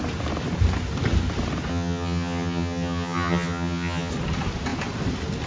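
Low, steady rumbling with scattered faint knocks and brief murmured voices, as performers move about on a stage.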